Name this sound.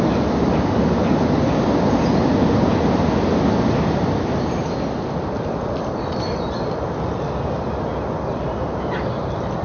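outdoor ambience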